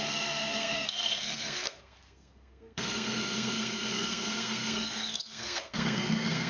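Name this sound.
drill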